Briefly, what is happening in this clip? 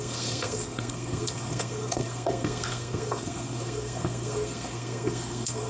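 Kitchen clatter: scattered clinks and knocks of dishes and utensils being handled.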